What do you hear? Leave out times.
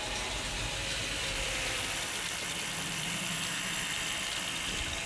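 Mehanotehnika HO T360 model electric tram running steadily around its track: the small motor and gears whir, with the noise of the wheels on the rails.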